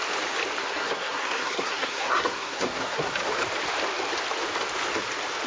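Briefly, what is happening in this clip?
Rushing water of a shallow, rocky rapid around a canoe, a steady hiss with a few sharp knocks.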